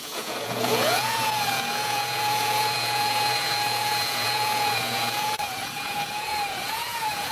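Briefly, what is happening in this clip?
Harbor Freight Warrior 7-inch variable-speed rotary polisher with a wool pad, buffing out 1200-grit sanding marks with cutting compound. After a few handling clicks.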